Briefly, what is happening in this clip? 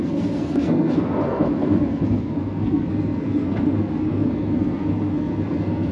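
Steady rumble of a passenger train running, heard from inside a sleeper carriage.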